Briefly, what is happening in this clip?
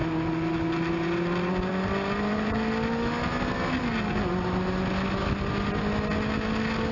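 Race car engine heard from the open cockpit at speed, over heavy wind and road noise.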